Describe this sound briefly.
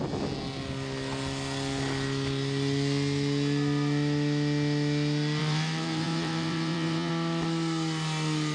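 A portable fire pump's engine running at high revs with a steady buzzing note.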